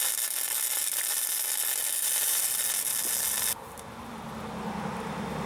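Wire-feed welder's arc crackling and hissing steadily as a bead is run on the steel frame patch, cutting off suddenly about three and a half seconds in. A quieter low hum then rises.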